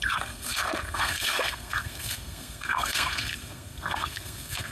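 Irregular wet squelching and sloshing as a person wades barefoot and reaches through shallow muddy water among grass, about a dozen uneven splashes.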